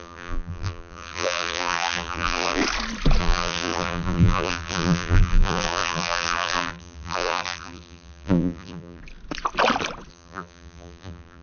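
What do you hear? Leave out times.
A hooked black crappie splashing and thrashing at the water's surface beside the boat, in rapid noisy bursts of water.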